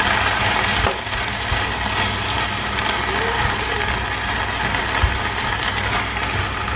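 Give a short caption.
Water spinach stir-frying in a pan.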